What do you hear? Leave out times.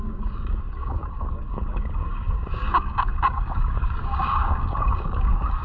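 Underwater ambience heard through a waterproof action-camera housing held below the surface.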